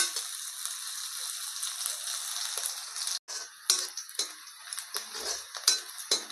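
Sliced onions, green chillies and garlic sizzling in mustard oil in a steel kadai, stirred with a perforated steel spoon. The sizzle cuts out briefly about halfway, then comes back fainter under several sharp scrapes and taps of the spoon on the pan.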